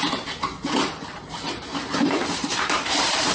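Cardboard box being opened and plastic wrapping rustling and crinkling as wrapped plates are lifted out, with a few sharp clicks and knocks from the handling. The rustling is densest near the end.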